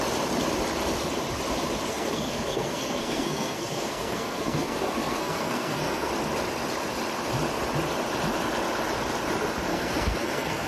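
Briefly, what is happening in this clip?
Rapids on a river rushing steadily.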